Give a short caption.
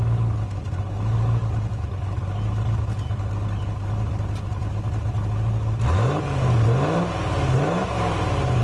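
1995 Land Rover Discovery's 3.9-litre V8 (V8i) running through its exhaust with the centre silencer removed.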